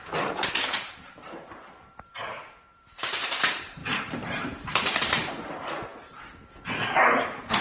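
A German shepherd puppy doing fast laps of a living room, its paws scrabbling and thudding on carpet and furniture in quick flurries that come and go as it passes close by. A louder flurry comes near the end.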